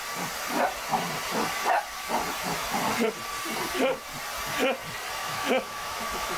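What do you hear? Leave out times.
Handheld hair dryer blowing steadily, with a faint steady tone in its noise. Over it, a schnoodle puppy lets out short barks: a few scattered.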